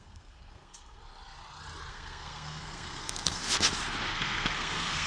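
A motor vehicle close by, its steady running noise growing louder over several seconds, with a few sharp clicks about three seconds in.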